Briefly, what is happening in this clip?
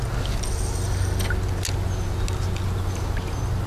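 Steady low rumble of wind on an action camera's microphone.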